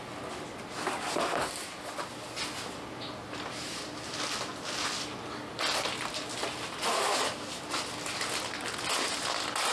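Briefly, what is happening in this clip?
Irregular crinkling, rustling and knocks of items handled on a kitchen counter, as a box of plastic food wrap and a stack of tortillas are set down, with a faint steady hum underneath.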